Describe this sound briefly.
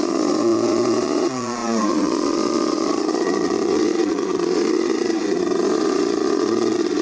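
ATV engine revving up and falling back over and over.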